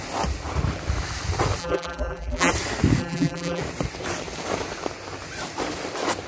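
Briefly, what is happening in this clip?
Footsteps and shuffling on rubber playground tires and wood-chip mulch.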